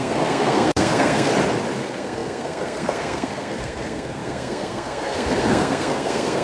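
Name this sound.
ocean waves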